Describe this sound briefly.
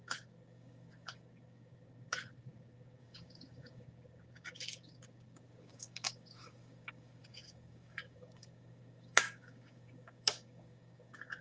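Fingers picking and peeling at tape wrapped around a package: irregular sharp clicks and crackles.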